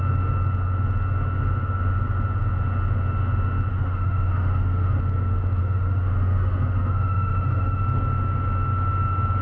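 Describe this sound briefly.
A steady high whistle from a curved LED light bar catching the wind at highway speed, sounding like a jet, heard inside the cab over the low, even drone of a Dodge pickup's Cummins inline-six turbo-diesel and its road noise.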